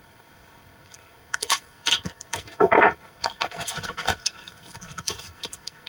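Paper card and clear plastic binder pocket being handled: light clicks and taps starting about one and a half seconds in, with a short crinkling rustle of the plastic around three seconds in as the card is pushed back into the pocket.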